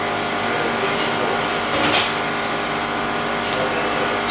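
Steady mechanical hum made of several steady tones, with two faint, short rustles about two seconds in and near the end.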